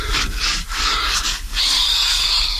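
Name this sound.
cloth rubbing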